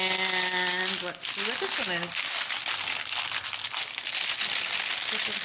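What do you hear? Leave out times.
Plastic goodie bag and wax paper crinkling and rustling with many small crackles as a small notebook is handled and slid into the bag.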